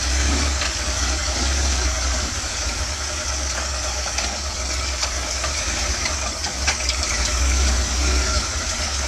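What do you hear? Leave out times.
A lifted Jeep CJ's engine running low and uneven as it crawls up a boulder, under a steady hiss.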